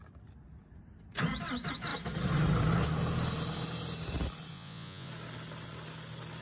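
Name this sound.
diesel engine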